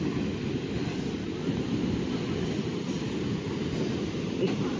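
Steady low rumble of wind buffeting the microphone, mixed with waves breaking on the beach.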